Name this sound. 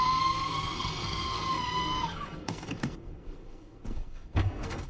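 roof vent fan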